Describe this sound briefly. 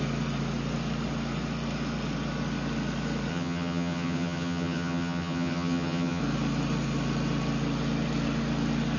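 Wood-Mizer LT15 Wide band sawmill running steadily, its band blade cutting lengthwise through a cypress cant.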